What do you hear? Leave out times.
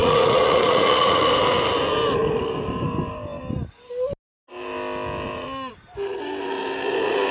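Young camels groaning.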